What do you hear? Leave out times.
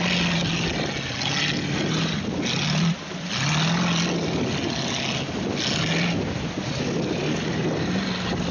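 Racing powerboat engines running flat out, their pitch repeatedly rising and falling, with wind buffeting the microphone.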